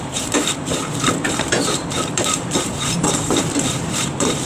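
A spatula stirring and scraping dry cinnamon sticks and cut bay leaves around a non-stick pan, making irregular clicks and rustles several times a second, as the spices dry-roast without oil.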